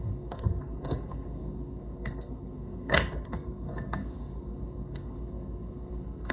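Lid being fitted and pressed onto a glass jar packed with vegetables: a scattered series of small clicks and taps, with one louder knock about three seconds in, over a steady low hum.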